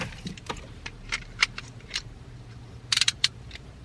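Plastic clicks and taps from an Mpow phone car mount being handled as a phone is fitted into its holder, with a quick cluster of clicks about three seconds in.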